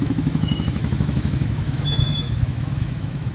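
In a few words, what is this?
motorcycle engine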